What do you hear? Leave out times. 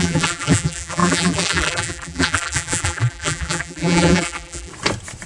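Plastic top cover of a Partner P352 chainsaw being handled and pressed into place on the saw: a run of irregular plastic clicks, knocks and rattles.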